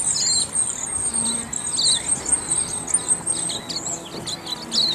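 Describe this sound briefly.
Many small songbirds chirping and twittering, a dense stream of short high-pitched calls.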